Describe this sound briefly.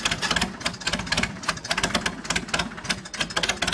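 International Harvester 584 tractor's diesel engine being cold-started. The starter cranks it in three bursts.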